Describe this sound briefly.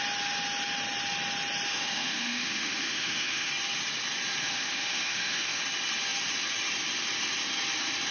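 Drill press running and drilling a hole into a truck engine piston: a steady motor whine over cutting noise, its pitch stepping down and back up a few times.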